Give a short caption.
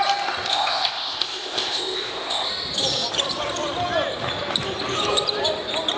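Live basketball gym sound on a hardwood court: a ball dribbling, sharp thuds and sneakers squeaking. Players and spectators call out over it, echoing in a large hall.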